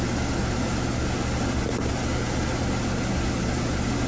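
Steady low background hum with one short, sharp click about two seconds in: jewelry pliers working a tiny metal jump ring.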